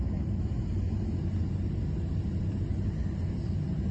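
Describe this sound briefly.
Steady low rumble of an airliner's engines and rushing air, heard from inside the passenger cabin on final approach over the runway threshold.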